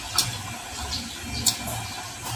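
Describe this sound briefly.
Close-up chewing of crispy deep-fried pork belly and rice: wet mouth sounds with scattered sharp crackles from the crunchy skin, over a steady background hiss.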